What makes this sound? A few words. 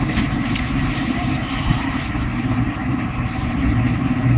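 air pump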